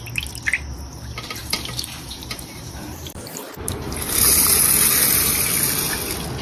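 Water splashing as rinse water is tipped off raw rice in a steel bowl, then fresh water poured from a jug onto the rice: a steady pouring splash that starts about four seconds in and slowly tails off. A single sharp tap comes near the end.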